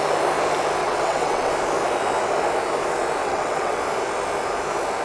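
Steady rushing rumble of a train rolling along, slowly fading as it moves away.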